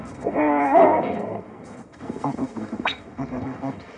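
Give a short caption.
Wild animals snarling and growling as they fight.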